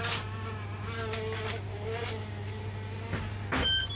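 A housefly buzzing, its pitch wavering as it flies about, over a steady low electrical hum. Near the end comes a sharp click and a brief ringing tone.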